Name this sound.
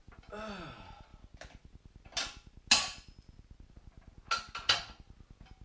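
car lift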